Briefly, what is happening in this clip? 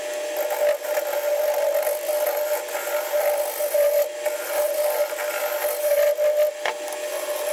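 A 1970s Coronet woodworking lathe running while a hand-held gouge roughs down a spinning ash log, with continuous scraping and shaving noise over the machine's steady hum.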